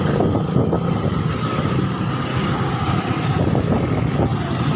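Steady engine and road noise heard from on board a moving vehicle in street traffic.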